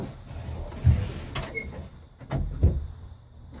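Custom tailgate handle and latch on a Holden panel van being worked, the latch releasing and the tailgate swinging open: a few clicks and metal clunks, the sharpest about three quarters of the way through.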